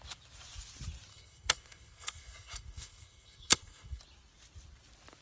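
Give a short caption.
A hoe's metal blade chopping into dry dirt.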